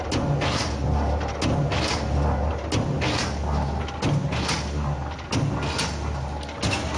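Heavy JQ25-63 expanded metal machine running: a steady low motor hum under sharp metallic strikes, roughly one every half second, as the toothed blade slits and stretches sheet metal into diamond mesh.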